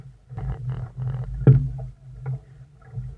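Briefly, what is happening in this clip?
Small sailing dinghy on choppy water: water lapping and slapping against the hull over a low, uneven rumble.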